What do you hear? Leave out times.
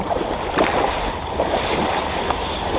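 Irregular swishing and splashing of someone moving through marsh reeds and shallow water, with some wind on the microphone.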